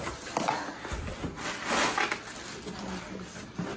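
Handling of a cardboard shipping box: flaps folded back and plastic air-pillow packing rustling and crinkling as it is pulled out, with a sharp knock a little under a second in.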